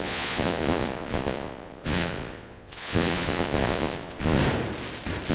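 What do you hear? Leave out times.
Aerial fireworks display.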